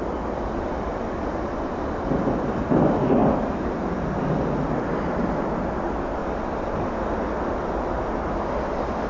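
Distant jet-engine rumble of an Airbus A340-300's four CFM56 engines at takeoff power during the takeoff roll, steady with a brief louder swell about two and a half seconds in.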